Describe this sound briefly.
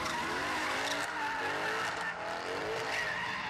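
A Mercedes C-Class sedan drifting.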